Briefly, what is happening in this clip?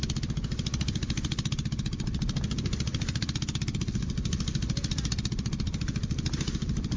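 Small wooden boat's engine running steadily under way, a dense low rumble, with water rushing and splashing along the hull.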